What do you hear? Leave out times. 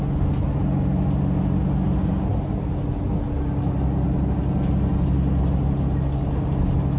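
Shuttle bus running, heard from inside the passenger cabin.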